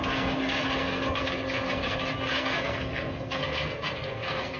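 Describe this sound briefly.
Heavy farm machinery running steadily at harvest.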